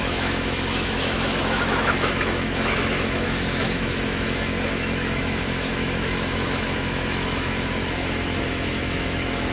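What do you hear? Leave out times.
A steady low mechanical hum that holds one pitch throughout, over outdoor background noise.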